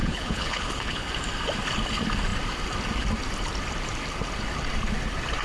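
Shallow brook trickling over stones, with the sloshing thuds of feet wading through it and a few light knocks.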